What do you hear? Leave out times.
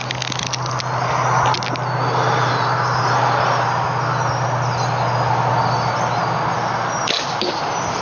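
Outdoor ambience over open grassland: a steady drone of insects.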